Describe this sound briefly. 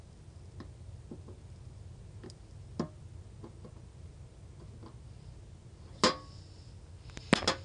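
Small clicks and taps of metal tweezers, a soldering iron and a circuit board as a capacitor is worked out of its solder pads.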